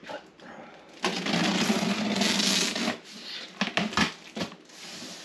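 Packing tape on a cardboard box being cut open with a knife: a ripping noise of about two seconds, starting a second in. It is followed by a few knocks and rustles as the cardboard flaps are pulled open.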